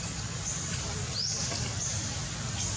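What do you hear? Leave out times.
A bird calling repeatedly.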